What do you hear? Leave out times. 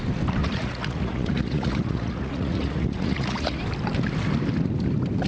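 Steady wind rumble buffeting the microphone, with sea water lapping against the inflatable boat and a few brief faint knocks.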